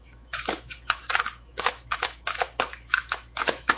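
A deck of oracle cards being shuffled by hand: an irregular run of quick, short card flicks and clicks starting about half a second in.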